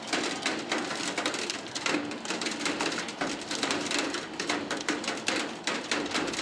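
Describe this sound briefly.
Heavy rain and hail pelting a window, a dense, continuous clatter of hard little impacts on the glass.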